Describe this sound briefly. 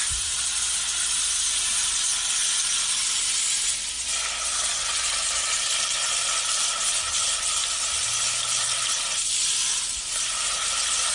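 Garden hose spray nozzle jetting water into a mud-clogged truck exhaust pipe, a steady hissing spray with muddy water splashing out of the tailpipe.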